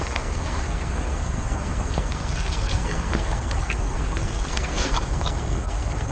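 Shallow river water flowing and lapping around wading legs, with small splashes and drips as a hand dips into the water, the strongest splash about five seconds in.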